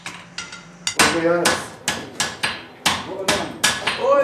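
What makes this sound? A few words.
anvil hammering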